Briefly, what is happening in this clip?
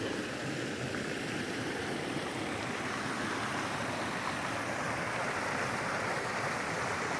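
Shallow stream running over stones: a steady rush of water that grows gradually louder.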